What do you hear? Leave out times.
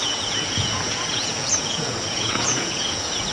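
Bush ambience: a steady high-pitched insect drone.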